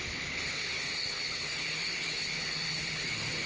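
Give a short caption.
Syma X5C quadcopter's four brushed motors and propellers, a loud steady whine whose pitch wavers up and down, heard through the drone's own onboard camera microphone.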